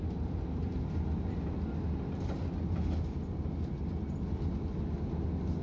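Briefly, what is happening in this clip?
Cabin noise of a Scania K250UB bus with Caio Millenium body under way.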